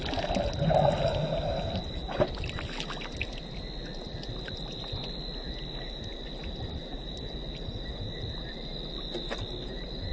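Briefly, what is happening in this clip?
African elephant drinking at a waterhole.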